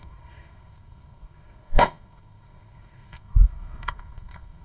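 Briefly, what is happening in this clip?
Custom Akko MOD007 mechanical keyboard with an aluminium plate, lubed and filmed JWK Black linear switches and Akko ASA keycaps: two loud single clicks.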